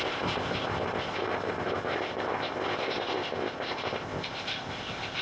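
Popcorn popping in a lidded saucepan: a rapid, dense run of pops that thins out about four seconds in.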